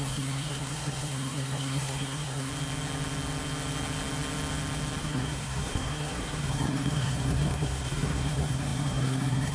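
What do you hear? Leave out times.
Tarot 680 Pro hexacopter's six brushless motors and propellers humming steadily in flight, heard close from on board.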